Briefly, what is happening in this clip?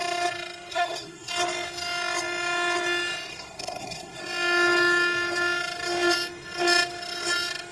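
CNC engraving machine's spindle and cutter milling an aluminum profile: a loud, high-pitched whine held at one pitch, swelling and fading repeatedly as the cut bites and eases.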